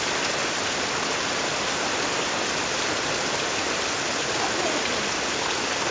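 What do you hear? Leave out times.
Heavy rain falling steadily on corrugated metal roofing, an even, unbroken hiss of drops.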